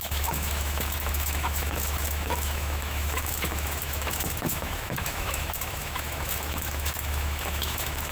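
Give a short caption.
Irregular wet taps and slaps: tilapia flapping on wet mud and being picked up and dropped into a metal bowl full of fish.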